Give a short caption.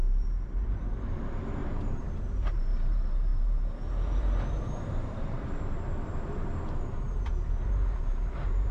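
Diesel engine of a Peterbilt 389X heavy tow truck heard from inside the cab, a steady deep rumble, as it gets under way with a dump truck in tow.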